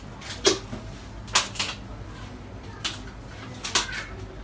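A serving bowl in its gold metal stand being handled on the kitchen counter: a handful of short sharp clicks and clinks, the loudest just under a second in, over a faint steady hum.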